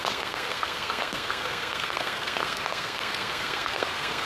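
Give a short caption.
Steady rain falling on a tent's fabric, with individual heavier drops striking here and there.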